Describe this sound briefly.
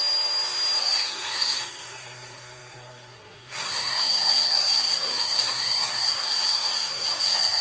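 Cordless electric saw cutting tree limbs: a high motor whine that sags in pitch as the blade bites into the wood.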